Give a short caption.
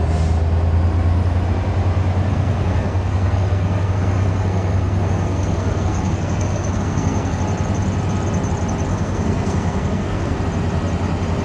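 A rake of Pullman coaches rolling slowly past behind Class 67 diesel locomotives.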